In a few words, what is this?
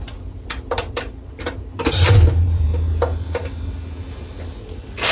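toaster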